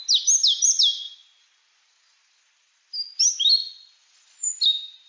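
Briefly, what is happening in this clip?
European robin singing: high, thin, varied phrases of whistles and fast trills that change pitch from phrase to phrase.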